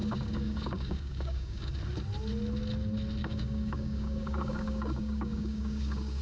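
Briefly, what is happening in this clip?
Strong wind buffeting the microphone and waves rushing along the hull of a sailboat running fast in heavy seas. Over the rumble, a steady hum whose pitch slowly rises and falls, and frequent short clicks and knocks of deck gear.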